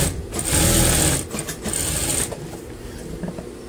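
Juki industrial sewing machine stitching fabric in quick whirring runs: a short burst, a longer run of about a second, then a softer, slower stretch. The stitching stops about two and a half seconds in.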